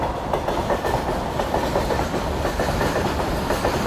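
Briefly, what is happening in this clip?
Goods train passing close by.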